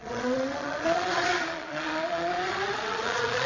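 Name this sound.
car engine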